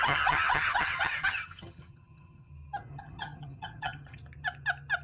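A man laughing hysterically: a loud run of rapid ha-ha bursts for about two seconds, then, after a short lull, a quick string of higher-pitched, squeaky laughs.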